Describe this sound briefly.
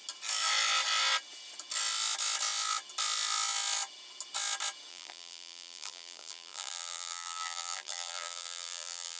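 A bowl gouge cutting the outside of a spinning spalted beech bowl on a lathe.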